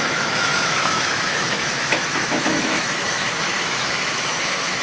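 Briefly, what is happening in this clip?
Model railway goods train running round curved track, its wheels rattling on the rails.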